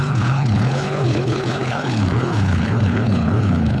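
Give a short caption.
Mega truck engines under hard throttle, revving up and falling off again and again as the trucks race the track.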